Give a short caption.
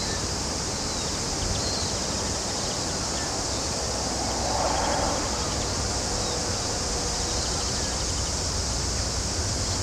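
Steady high-pitched insect chorus over rural outdoor background noise.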